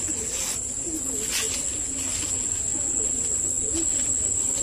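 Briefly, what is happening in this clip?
Rural outdoor background with a steady high-pitched insect drone and faint scattered chirps.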